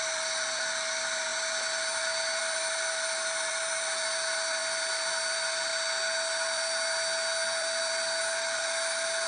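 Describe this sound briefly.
Tacklife 800 W ash vacuum running steadily with a high motor whine and a rush of air as its hose nozzle sucks up wood-stove ash.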